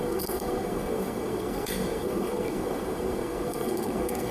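Small plastic clicks and handling sounds from a dashcam's suction-cup windshield mount being turned and worked in the hands. The sharpest click comes just under two seconds in, over a faint steady hum.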